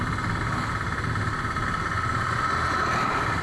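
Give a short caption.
Motorcycle riding along a road: steady engine hum with road and wind noise.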